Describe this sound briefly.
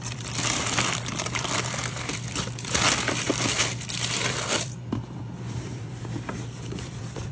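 Tissue paper being unwrapped and crinkled by hand in repeated bursts.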